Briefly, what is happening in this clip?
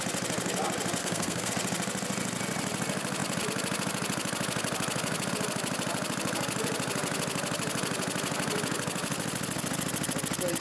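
Model gas engine running steadily, with a rapid, even train of firing beats.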